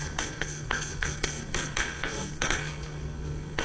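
Chalk writing on a blackboard: a string of sharp taps and short scratches as the chalk strikes and drags across the board, about two or three a second, with a short pause near the end.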